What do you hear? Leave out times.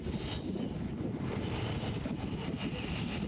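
A loud motor vehicle engine running continuously with a rough, uneven note.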